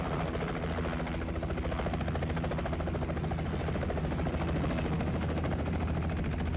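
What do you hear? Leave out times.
Small two-bladed helicopter running close by as it hovers low over a landing pad: a steady, fast rotor beat over an engine drone.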